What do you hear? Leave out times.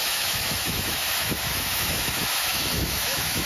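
Steady loud rush of Khandadhar waterfall's water plunging from high above, with wind buffeting the microphone in low rumbling gusts.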